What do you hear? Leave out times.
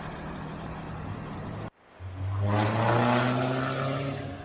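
Race car engines on a hillclimb road. An engine runs at steady revs while a car comes up through the bend.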